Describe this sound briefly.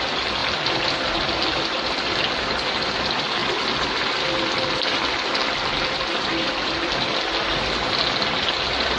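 Coconut milk with cassava leaves simmering and bubbling steadily in a metal pot.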